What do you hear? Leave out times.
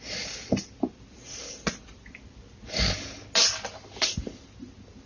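A kitten pouncing and batting at a dangled plastic ribbon on a wooden floor: short soft rustles and light taps.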